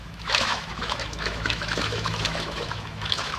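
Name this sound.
dog splashing water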